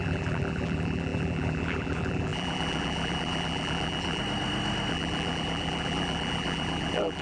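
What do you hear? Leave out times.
Cummins diesel pickup engine idling steadily.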